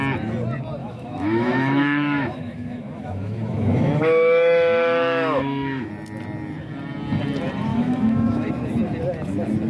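Cattle mooing: a series of drawn-out moos, the loudest and longest about halfway through, with fainter ones after it.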